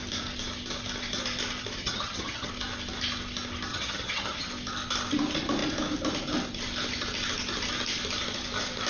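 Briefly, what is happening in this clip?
A metal fork stirring sugar into water in a plastic cup: a quick, continuous run of light taps and scrapes against the cup.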